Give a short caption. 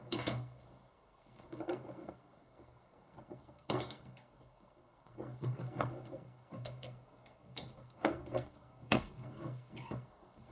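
Plastic K'nex rods and connectors clicking and snapping together as they are fitted onto a model by hand. The clicks are sharp and irregular, some coming in quick clusters, with light plastic handling noise between them.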